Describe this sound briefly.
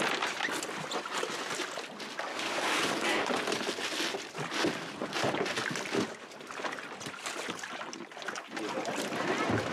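Water splashing and sloshing on a wet plank floor, with scattered knocks and clatter from crates of harvested milkfish being handled.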